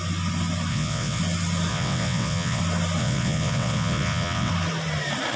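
Komatsu motor grader's diesel engine running steadily at low revs, a deep hum that cuts away about four and a half seconds in.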